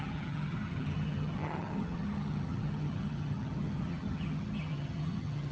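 A motor engine running with a steady low hum, which starts suddenly just after the beginning and carries on unchanged; a few faint short high chirps sound above it.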